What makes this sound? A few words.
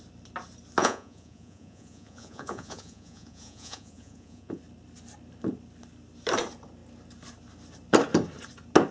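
fan motor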